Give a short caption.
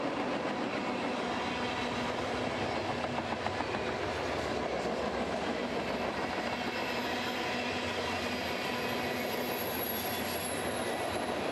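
Freight cars of a long mixed freight train (tank cars, covered hoppers, boxcars) rolling past close by: a steady rumble and clatter of steel wheels on rail.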